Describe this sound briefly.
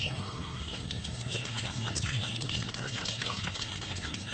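A flock of ducklings peeping faintly, many short high cheeps overlapping one another.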